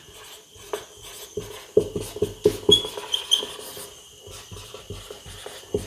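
Marker pen writing on a whiteboard: a run of short, irregular taps and scratches of the pen strokes, with a few brief high squeaks of the tip about three seconds in.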